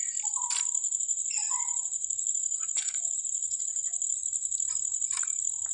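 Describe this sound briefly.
Steady high-pitched insect drone.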